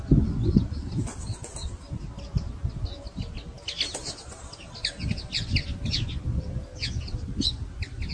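European goldfinches twittering: faint runs of quick, high chirps that grow busier about three seconds in, over a low rumble.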